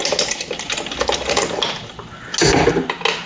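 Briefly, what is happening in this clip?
Hand ratchet wrench clicking rapidly as a bolt is tightened.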